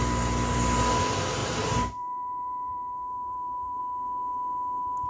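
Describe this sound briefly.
An Ampex ASR 100 receiver plays a steady test tone around 1,000 hertz during its post-repair test.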